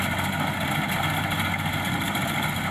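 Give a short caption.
Kubota DC-70 Plus combine harvester running steadily as it cuts rice: a constant low engine hum with a steady high whine above it.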